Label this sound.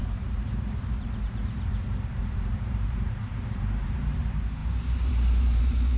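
car engine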